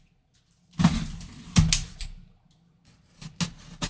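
Seals being cut and a cardboard box being opened by hand: a short rustling scrape about a second in, a sharp click just before two seconds, and a few lighter clicks near the end.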